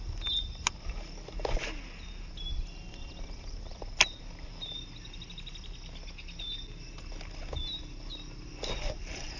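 Open-air ambience: a bird chirping short hooked notes on and off, with a short trill midway, over a steady high hiss. A few sharp clicks cut in, the loudest about four seconds in, with brief rustles near the start and end.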